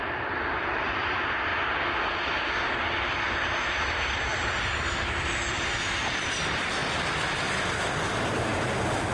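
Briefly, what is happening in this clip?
Boeing 737-800's CFM56-7B jet engines landing and rolling past.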